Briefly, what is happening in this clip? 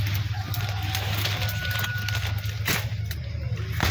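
Twigs, branches and dry leaves crackling and snapping as someone pushes through dense brush on foot, over a steady low hum.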